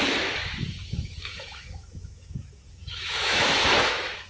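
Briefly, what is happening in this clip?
Small waves washing and splashing against the shore in three surges.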